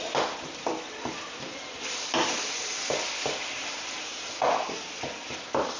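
Minced meat and grated vegetables sizzling in a frying pan as they are stirred, with a steady hiss of frying and scattered sharp knocks and scrapes of the utensil against the pan.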